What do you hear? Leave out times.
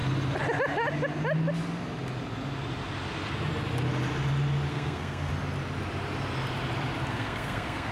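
Steady road traffic noise from cars on a town street.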